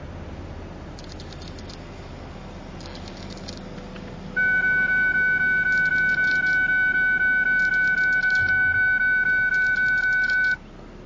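A loud, steady high-pitched tone comes in about four seconds in, holds at one pitch for about six seconds, then cuts off suddenly. A continuous low rumble runs underneath.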